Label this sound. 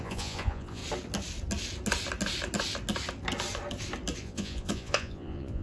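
spray bottle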